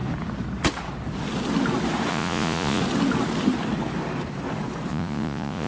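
A biopsy dart gun fires once, a single sharp crack about a second in, shooting a dart to take a skin sample from a whale. Behind it runs a steady rush of wind and water noise on a boat at sea.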